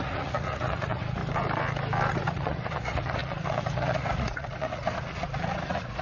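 Wooden ox cart rolling past, its spoked wooden wheels and frame knocking and creaking, over a steady low hum.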